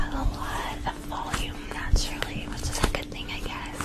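Soft whispering over the rustle of long hair handled by fingers, with a few sharp little clicks and a faint steady hum underneath.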